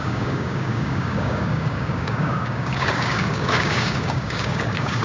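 A large hooked fish thrashing and splashing at the water's surface beside a small boat, starting about halfway through, over a steady rumble of wind and lapping water.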